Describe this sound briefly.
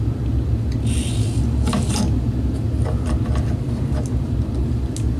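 Tools and small parts being handled during hands-on work: scattered light clicks.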